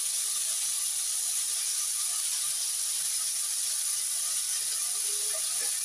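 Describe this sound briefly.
Pork pieces and sliced garlic sizzling steadily in oil in a nonstick frying pan.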